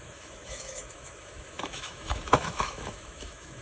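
Mustard seeds starting to pop in hot oil in a stainless-steel pot: a quick cluster of sharp clicks and pops about halfway through, one louder crack among them, over a faint background hiss.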